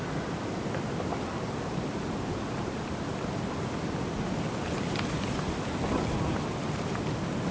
Soundscapes > Nature
Yak grunts
16/08/2025 - Alay Mountains, Kyrgyzstan Yaks grunting near Jiptik Pass in Kyrgyzstan. Recording fast forwards in the middle - silence too long Zoom H2N
mountains, yak, kyrgyzstan